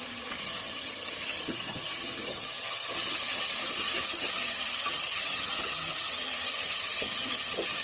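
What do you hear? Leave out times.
Garlic and ginger paste sizzling in hot oil with fried onions in an aluminium pot, stirred with a wooden spoon that clicks and knocks against the pot.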